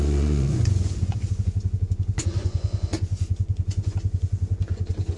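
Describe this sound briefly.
Polaris Ranger 570 Crew side-by-side's single-cylinder engine running as it plows snow.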